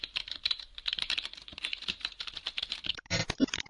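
Typing on a computer keyboard: a quick, irregular run of key clicks, with a denser clatter near the end.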